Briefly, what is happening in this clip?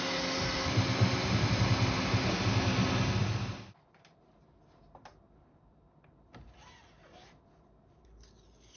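Bambu Lab 3D printer printing.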